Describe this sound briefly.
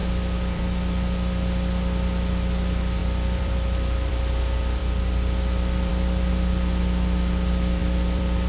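Dead air from a silent Emergency Alert System activation: a faint steady electrical hum and hiss, with no alert tones and no voice.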